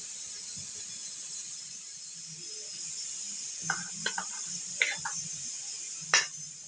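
A metal spoon clinking and scraping against a bowl as chopped chayote, onion and tomato are tossed together. A few light clicks come from about four seconds in, then one sharper clink near the end, over a steady high hiss.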